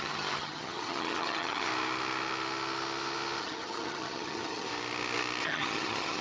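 Motorcycle engine running steadily at road speed, its pitch shifting slightly about half a second in and again about three and a half seconds in. A single sharp knock sounds near the end.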